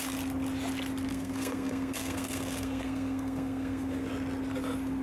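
Tissue paper rustling as it is pulled back inside a shoe box, loudest for about half a second at the start, followed by a few softer rustles and handling sounds. A steady low hum runs underneath.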